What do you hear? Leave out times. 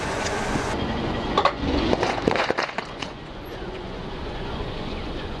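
A car tyre rolling over passion fruits.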